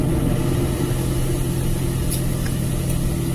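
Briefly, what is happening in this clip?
A steady low mechanical hum, with a few faint clicks now and then.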